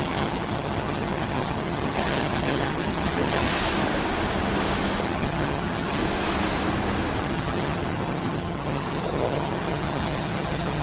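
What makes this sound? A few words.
water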